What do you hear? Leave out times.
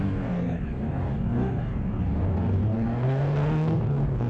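Engines of several battered demolition-derby cars revving up and down over and over, overlapping and loud, with a few short knocks.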